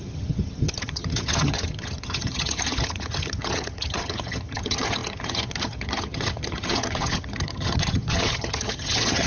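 Clear plastic packaging bag crinkling as it is handled and opened, a dense crackling with many small clicks that starts about half a second in and stops just before the end.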